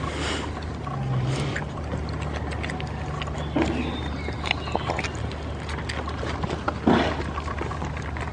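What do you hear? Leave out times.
Goats biting and chewing a ripe tomato held out by hand, close up.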